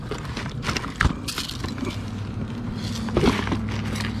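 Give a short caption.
Hands rummaging through a cardboard box of costume jewellery: metal chains, bangles and trinkets clinking and rattling against each other, with scattered sharp clicks.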